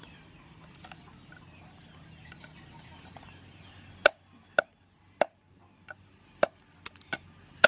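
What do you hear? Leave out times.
Meat cleaver chopping a mud crab on a wooden chopping block.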